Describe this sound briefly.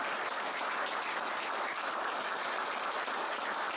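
Audience applauding.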